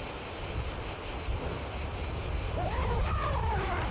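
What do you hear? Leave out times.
Steady, shrill chorus of insects in the forest, a dense high buzz with a fine fast pulse.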